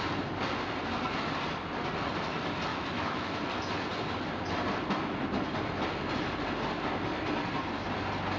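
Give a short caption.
A tow tractor pulling a train of loaded cargo carts off a ferry across its steel ramp: a continuous loud rattling clatter of cart wheels and frames.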